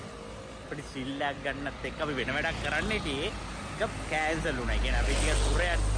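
Road traffic running steadily, then a large vehicle passing close by near the end with a loud low rumble.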